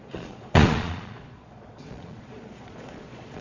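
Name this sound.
judo mat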